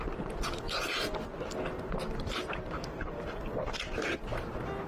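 Close-up mouth sounds of a person eating spicy braised pork off the bone: wet biting, sucking and chewing in irregular bursts, the loudest a little after a second in and around four seconds in.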